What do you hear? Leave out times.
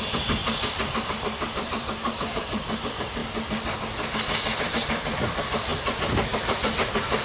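Wheels of a passing train of coaches clicking over the rail joints.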